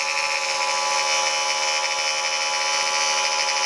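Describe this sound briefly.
Cordless jigsaw cutting a speaker hole in a Bobcat cab panel. After a few light clicks and knocks.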